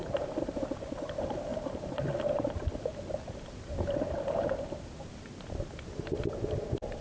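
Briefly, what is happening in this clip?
Muffled underwater sound picked up through an action camera's waterproof housing.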